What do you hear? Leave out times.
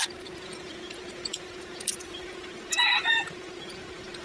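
Scattered sharp clicks and taps of a metal fork against a ceramic plate.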